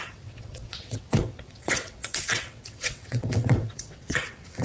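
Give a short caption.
Slime being pushed out of the cells of a silicone mold and pressed into a glass tray.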